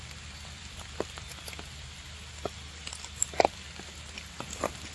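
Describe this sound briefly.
Irregular, sharp little clicks and ticks, a dozen or so scattered unevenly.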